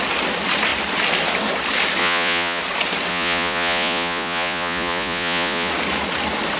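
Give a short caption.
Water running steadily over and through a small concrete weir, a continuous rushing and trickling.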